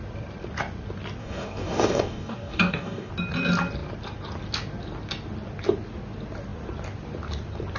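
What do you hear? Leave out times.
Close-miked eating of a large beef meatball: chewing and mouth noises, with scattered sharp clinks of a metal fork against ceramic dishes.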